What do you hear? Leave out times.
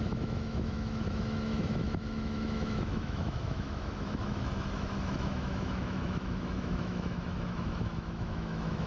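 Suzuki GT750 two-stroke triple motorcycle engine running at road speed, its note rising and falling slightly with the throttle, over a steady rush of wind and road noise from riding.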